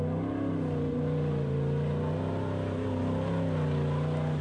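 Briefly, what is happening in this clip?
Toyota Land Cruiser 78 troop carrier's engine revving up and down repeatedly as the truck works through soft landslide mud.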